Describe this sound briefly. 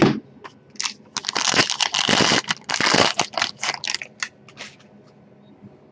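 Trading cards and packaging being handled, with scattered scrapes and rustles and a sharp click.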